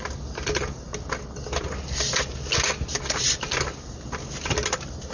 Sound effects > Other mechanisms, engines, machines
MECHMisc-Samsung Galaxy Smartphone, MCU Car Jack, Raise, Lower Nicholas Judy TDC
A car jack raising, then lower.
car, foley, jack, lower, Phone-recording, raise